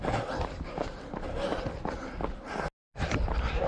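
Running footsteps on a paved road with the jostling of a handheld camera. The sound cuts out completely for a split second about three seconds in.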